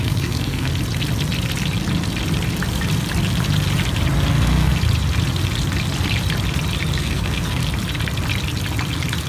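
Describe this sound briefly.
Battered shrimp fritters deep-frying in a wok of hot oil: a steady sizzle full of fine crackles, over a steady low rumble.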